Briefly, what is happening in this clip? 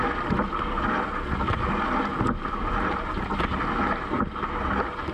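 Water jets from a Siemens dishwasher's spray arms splashing over the dishes and racks mid-cycle. It is a steady rushing hiss with pattering drops.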